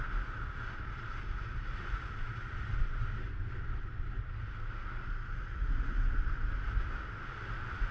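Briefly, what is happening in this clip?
Wind rushing over the microphone of a camera carried by a fast-moving downhill skier, mixed with the steady scrape and hiss of skis on packed snow.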